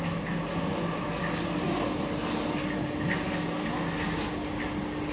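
MF 77 Paris Métro train running through a tunnel, heard from inside the car: a steady rumble of wheels on rail with a constant motor hum. A lower hum drops out about four seconds in.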